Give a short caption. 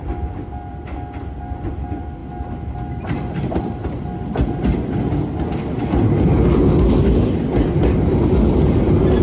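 Level-crossing warning bell ringing in a steady pulse while a Toyama Chiho Railway 10030 series two-car electric train approaches and runs over the crossing.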